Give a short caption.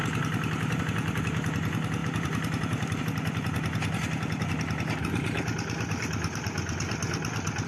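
Single-cylinder diesel engine of a Kubota two-wheel hand tractor running steadily under load while plowing a flooded rice paddy, with a rapid, even firing beat. It gradually grows fainter as the tractor moves away.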